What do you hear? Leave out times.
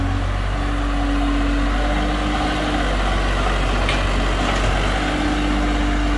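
IHI IS-30GX mini excavator's diesel engine running steadily under load while digging and dumping soil, with a higher steady tone that comes and goes.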